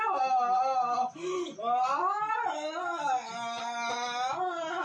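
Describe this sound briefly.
A loud, high-pitched, wavering vocal sound close to the microphone. It runs almost unbroken.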